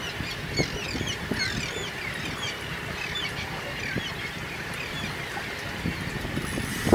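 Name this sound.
seabird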